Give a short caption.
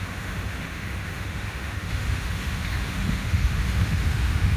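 Water fountain splashing, a steady patter of falling water.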